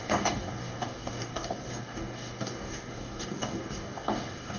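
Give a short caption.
Small metal-on-metal clinks and ticks as a screw is started by hand in a freshly tapped hole in a thin steel enclosure lid and turned in with a hand screwdriver.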